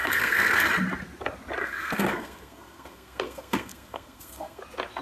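A rustling scrape in the first second, then scattered light clicks and knocks from a plastic baby walker and its toy tray as a young monkey clambers over it and handles the toys.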